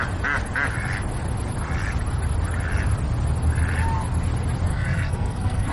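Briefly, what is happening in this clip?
Steady low hum of factory machinery around a snack extruder line.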